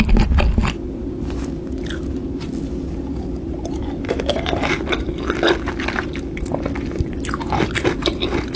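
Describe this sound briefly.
Close-miked ASMR biting and chewing of a large octopus tentacle.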